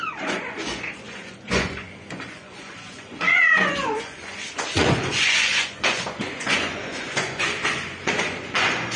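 Ginger stray mother cat meowing once, a single call falling in pitch, amid scattered knocks and a short rustling burst just after it.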